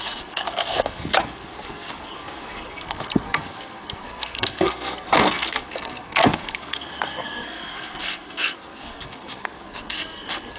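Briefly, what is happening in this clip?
Irregular clicks and knocks of an antique Singer sewing machine's wooden case, accessory drawer and loose parts being handled.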